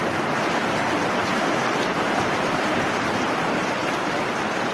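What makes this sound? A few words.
rain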